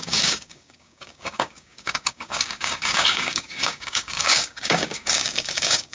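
Paper and plastic crinkling and tearing as a small cardboard box of bang snaps is torn open and handled over a black plastic bag, in short scratchy bursts with a brief quiet pause about a second in.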